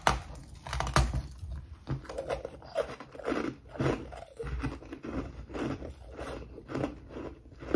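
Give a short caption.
A person biting and chewing freezer frost (ice), crunching in quick repeated chews.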